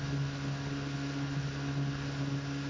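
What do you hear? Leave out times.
Evinrude 40 E-TEC two-stroke outboard motor running steadily under way, with wind and water rushing past the hull.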